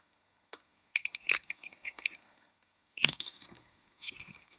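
Computer keyboard keystrokes and mouse clicks picked up close to the microphone, heard as a few short clusters of crackly clicks with a single sharp click at the end.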